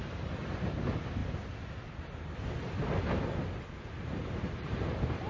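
Beehive Geyser erupting, its water jet rushing and hissing from the cone, mixed with wind buffeting the microphone that swells and eases every second or so.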